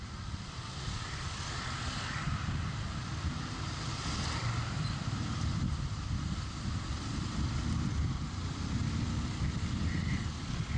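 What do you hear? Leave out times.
Road noise from a moving motor vehicle in traffic: an engine running and tyres on the road, with a heavy, uneven rumble of wind buffeting the microphone.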